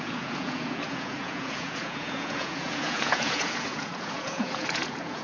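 Steady outdoor background hiss with a few brief rustles and clicks, the sharpest near the end.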